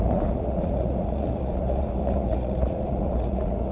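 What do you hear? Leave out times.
Volvo 8900LE 6x2 city bus driving.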